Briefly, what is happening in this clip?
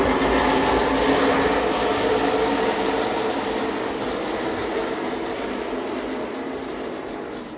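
A full field of V8 stock cars going by at speed at the race start.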